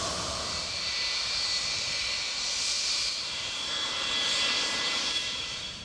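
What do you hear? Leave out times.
Jet airliner engines running on the runway, a steady jet roar with a high turbine whine. It changes abruptly several times where the footage cuts between aircraft.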